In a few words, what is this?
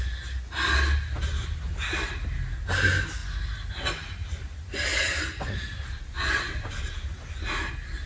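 breathing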